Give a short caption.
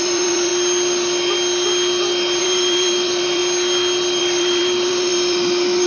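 Ryobi cordless wet/dry vacuum motor spinning up to a steady high whine with a rush of air through the hose as the nozzle works over a doormat.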